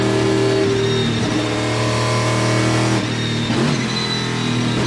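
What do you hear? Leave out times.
Panoz Esperante GTR-1's 6-litre V8 race engine running hard under load, heard from inside the cockpit. The engine note holds a steady pitch.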